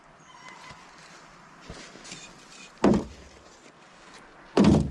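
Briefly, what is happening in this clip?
Hatchet chopping a frozen block of dog food on a wooden stump.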